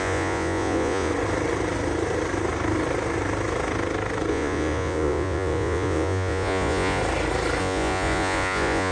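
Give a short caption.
Airbus EC135 twin-turbine helicopter running on the helipad with its rotor turning.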